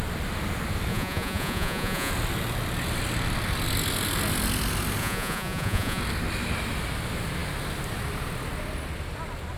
Minquan E. Rd., Taipei City - In the corner
In the corner of the road, Pedestrian, Traffic Sound, Motorcycle sound
Binaural recordings, ( Proposal to turn up the volume )
Zoom H4n+ Soundman OKM II
Taipei City, Taiwan, 15 February, 17:51